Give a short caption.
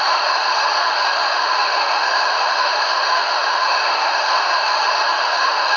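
Recorded diesel engine sound from the DCC sound decoder of a Trix V160 model locomotive, played through its small onboard speaker, with no deep bass. It runs at a higher level with a thin, steady high whistle over it.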